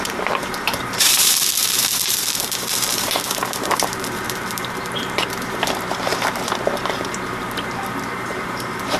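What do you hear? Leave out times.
Sliced bell peppers and onions dropped by hand from a paper plate into gravy in a speckled enamel roasting pan: scattered soft plops and squishes.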